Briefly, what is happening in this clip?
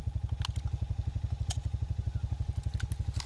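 A low engine or motor running with a rapid, even pulse, with a few sharp clicks over it.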